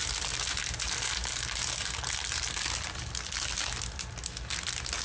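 Clear plastic packaging of diamond-painting drills crinkling continuously as it is handled in the hands, with many small crackles.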